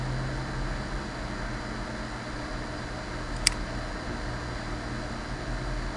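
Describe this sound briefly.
Steady low hum and hiss of background noise.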